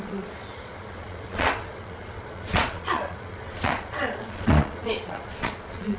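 Four sharp smacks about a second apart, the last the loudest, each followed by a short falling cry: a spanking being given as punishment.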